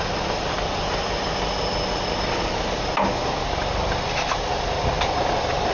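Steady background hiss with a faint high whine, broken by one sharp knock a little under three seconds in and a few lighter clicks.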